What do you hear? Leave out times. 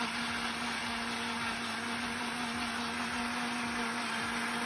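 A couple of knocks as the blender lid is pressed down.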